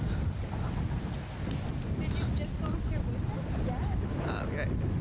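Wind buffeting the microphone as a steady low rumble, with a short high-pitched call near the end.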